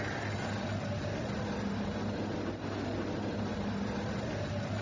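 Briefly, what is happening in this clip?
Kartar 4000 combine harvester's diesel engine running steadily as the machine drives past.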